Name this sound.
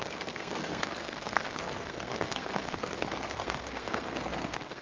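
rain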